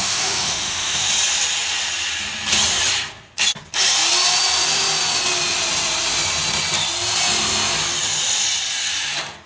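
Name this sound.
electric drill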